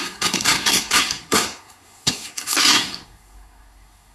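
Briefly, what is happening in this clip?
Plastic blister packs on cardboard backing cards being shuffled and picked up off a table.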